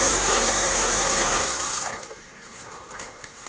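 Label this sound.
sewing machine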